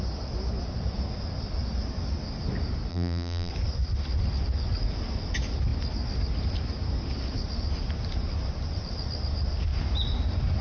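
Steady high-pitched insect chorus, with a continuous low rumble underneath.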